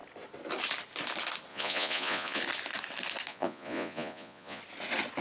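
Cardboard box and packaging being handled: irregular rustling and crinkling as items are taken out and set down.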